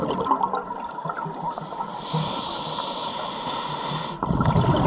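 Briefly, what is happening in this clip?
Scuba diver breathing through a regulator underwater.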